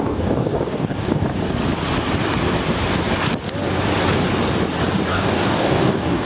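Whitewater rapids rushing and splashing against an inflatable raft, with wind noise on the microphone.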